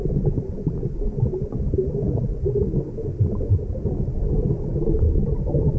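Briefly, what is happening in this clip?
Scuba breathing heard underwater: the regulator's exhaled bubbles make a steady, crackling, bubbling rumble, with a few brief faint hisses.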